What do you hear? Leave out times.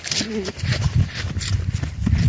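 Irregular soft thumps and clicks of footsteps and dogs' paws on grass as dogs play with a ball, over a low rumble.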